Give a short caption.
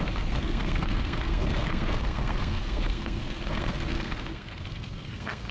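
Bicycle tyres rolling over a gravel path, a constant crunching crackle of grit, with wind rumbling on the microphone.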